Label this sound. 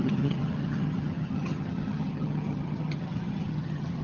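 engine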